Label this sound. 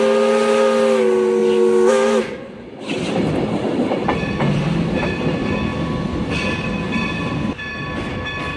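steam locomotive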